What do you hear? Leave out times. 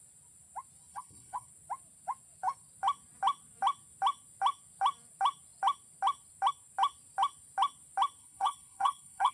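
Watercock calling.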